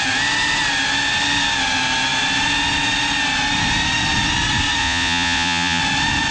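FPV cinewhoop quadcopter's motors and propellers giving a steady buzzing whine whose pitch wavers slightly with throttle, over a low rumble.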